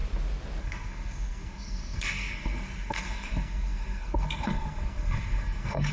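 Badminton rally: a series of sharp racket strikes on the shuttlecock, about one a second, the loudest about six seconds in, with brief sneaker squeaks on the gym floor.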